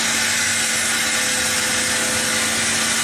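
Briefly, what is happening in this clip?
Echidna D4HS-W excavator-mounted concrete saw, its water-cooled 1.4 m diamond blade cutting through pre-stressed concrete and its steel reinforcement: a steady, loud grinding hiss with a constant hum beneath.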